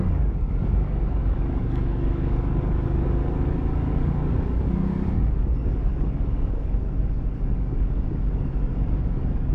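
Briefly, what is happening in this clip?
Ducati Multistrada motorcycle under way.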